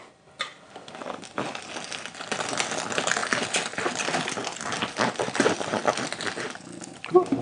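Sausage meat being forced through a stuffer horn into a wet hog casing: a continuous squishing, crackling sound made of many small irregular pops. It starts about a second in and dies away near the end.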